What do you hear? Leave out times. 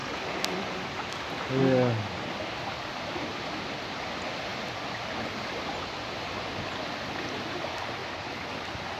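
Steady rush of a shallow river flowing over a riffle and around fallen logs.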